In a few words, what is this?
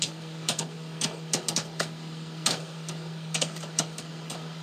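clicking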